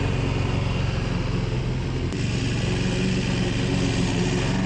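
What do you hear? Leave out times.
Petrol walk-behind rotary lawn mower engine running steadily while mowing grass, its loudness stepping up and down abruptly a few times.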